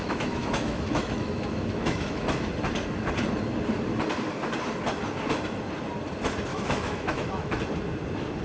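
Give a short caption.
Passenger coaches rolling past, their steel wheels clicking over rail joints with a rumble.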